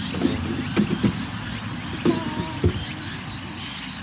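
Steady high-pitched insect chorus, with a few faint short knocks; the sharpest knock comes just before three seconds in.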